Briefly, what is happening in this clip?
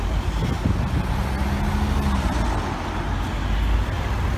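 Road traffic: cars driving past on a busy town-centre road, a steady rumble of engines and tyres.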